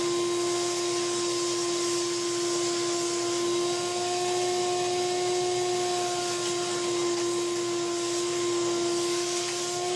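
Shop vac running through a homemade bucket cyclone separator, a steady whine over rushing air hiss as the hose sucks up sawdust and wood scraps. One short click near the end.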